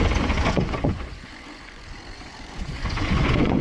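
Mountain bike riding downhill, heard from the rider's camera: tyres rumbling and knocking over wooden boardwalk planks with wind on the microphone. The noise drops for about a second in the middle, then tyre and wind noise rise again as the bike rolls onto dirt.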